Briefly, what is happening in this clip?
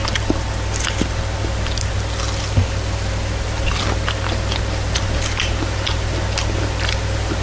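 Close-miked chewing and biting of crispy fried chicken with an onion topping.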